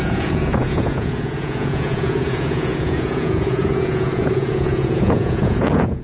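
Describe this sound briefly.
Boat engine running steadily.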